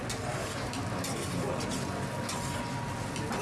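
Metal spatulas scraping and clicking on a steel teppanyaki griddle as fried rice is gathered, over a steady sizzle, with a few sharp clicks scattered through.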